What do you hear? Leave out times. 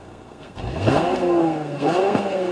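Mercedes-Benz E300 4Matic V6 engine running and being revved. The first part is a loud steady rush that stops abruptly.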